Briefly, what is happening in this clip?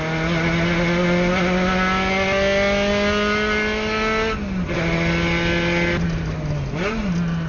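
Spec Racer Ford Gen3 race car's engine heard from the cockpit, running hard around a road course. The pitch climbs under throttle and drops sharply several times as the driver lifts, brakes and shifts for corners.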